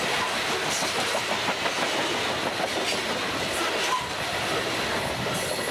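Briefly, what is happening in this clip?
Freight train of CSX coal hopper cars rolling past close by: steady wheel-on-rail rumble with clickety-clack of wheels over rail joints, and a few brief high-pitched wheel squeals.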